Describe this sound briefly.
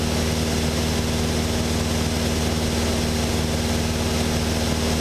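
Cabin sound of a Mooney M20J in flight: its four-cylinder Lycoming engine and propeller give a steady, unchanging drone over an even hiss of airflow.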